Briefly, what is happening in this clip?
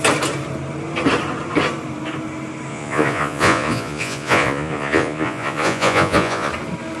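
Hitachi hydraulic excavator running steadily at working revs, with repeated knocks and clunks as its bucket and boom push and lift heavy logs.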